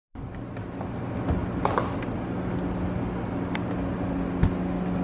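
A few light clicks and knocks of hands fitting the front-end panels and trim of a BMW E46, over a steady low hum.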